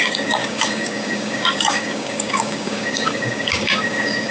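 Computer mouse buttons and scroll wheel clicking: a scatter of small, irregular clicks, with a quick cluster near the end as the wheel is rolled.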